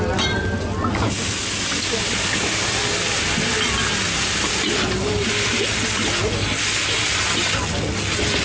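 Rice noodles sizzling in a hot steel wok as they are stir-fried with a ladle. A loud, steady sizzle starts about a second in.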